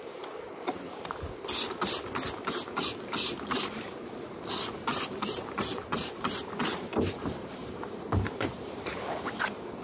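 Scraping and knocking on a wooden beehive: two runs of quick scraping strokes, about three a second, as a hive tool works the wooden frames. Then a sharp wooden knock near seven seconds in as a frame of wax foundation is set into the hive, and a few softer knocks after.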